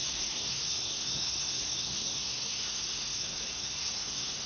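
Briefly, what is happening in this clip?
Steady high-pitched chorus of tropical crickets and cicadas.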